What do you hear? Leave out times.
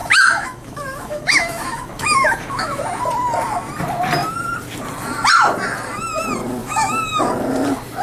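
A litter of three-week-old puppies whimpering and yipping in short, high, wavering calls, several at once in busy spells with quieter gaps between.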